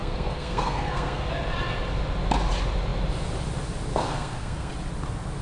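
Tennis ball struck back and forth in a rally: four sharp pocks of racquet hitting ball, or ball bouncing on the hard court, about one every second and a half, over a steady low rumble.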